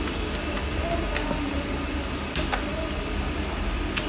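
Computer keyboard keys pressed one at a time, slowly: about five separate clicks spaced roughly a second apart, the loudest about two and a half seconds in, over a faint steady low hum.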